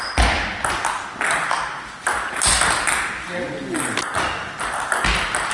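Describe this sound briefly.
Table tennis ball in a long rally.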